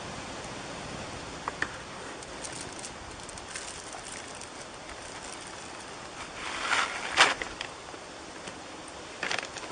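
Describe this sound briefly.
Kraft-paper coffee bag crinkling as it is handled and opened, with coffee beans rattling into a stainless steel hand coffee grinder. A few sharp clicks come first.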